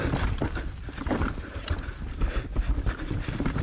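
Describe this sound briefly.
Mountain bike ridden over rough singletrack: irregular knocks and rattles as it hits rocks and roots, over a steady low rumble of tyres and wind.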